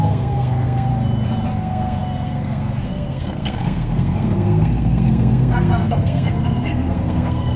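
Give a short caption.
Interior sound of an Irisbus Citelis 10.5 m CNG city bus on the move: a low engine drone with a thin whine that rises and drops several times as the bus pulls away, shifts and slows, with rattles and clicks from the body.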